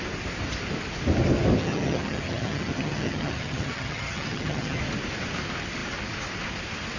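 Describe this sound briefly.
Steady rain with rolling thunder.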